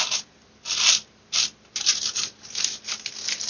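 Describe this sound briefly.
Tissue paper rustling and crinkling in irregular bursts as it is cut with scissors and folded by hand, with quiet pauses between handlings and a few sharp clicks.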